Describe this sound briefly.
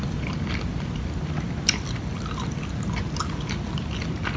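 Close-up eating sounds of a person chewing chicken adobo wings and rice: soft, wet mouth clicks and smacks throughout.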